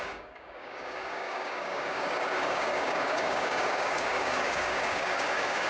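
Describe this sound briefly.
Meinl 22-inch sea drum tilted slowly, the beads inside rolling across the head in a continuous surf-like wash that swells and ebbs.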